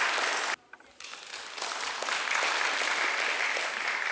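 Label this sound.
applause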